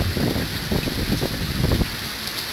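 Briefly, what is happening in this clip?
Heavy rain pouring down in a severe thunderstorm.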